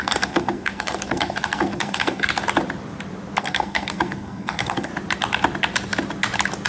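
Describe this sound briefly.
Typing on an HHKB keyboard whose Topre switches are fitted with Novatouch stems and silenced with Hypersphere rings.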